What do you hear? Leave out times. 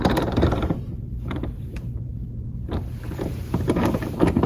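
Clicks and scrapes of a pneumatic crimp tool being turned and tilted on a metal swivel bench mount, in several short bursts of handling.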